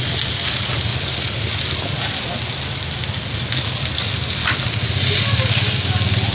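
Chicken wings on bamboo skewers sizzling over a charcoal grill, with a few sharp pops from the fire.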